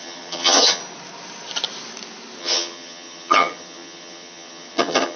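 A handful of separate clicks and clanks as a nonstick frying pan is handled and shifted on a gas stove's metal grate and metal tongs are picked up, the loudest about half a second in and about three and a half seconds in.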